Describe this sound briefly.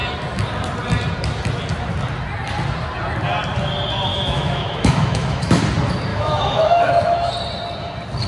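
Indoor volleyball rally in a large echoing gym: players' voices calling out, and the ball being struck.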